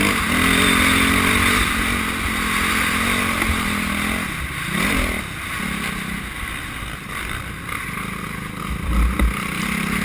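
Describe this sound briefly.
Motocross bike engine heard onboard, repeatedly revving up and dropping back as the rider accelerates and shifts, with wind rushing over the microphone. A few short thuds break in along the way.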